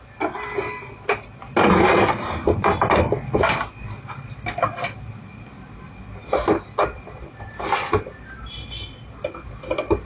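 Handling noise from an induction cooktop's plastic body being turned over on a table: a clattering, scraping stretch about one and a half seconds in, then scattered knocks and clicks.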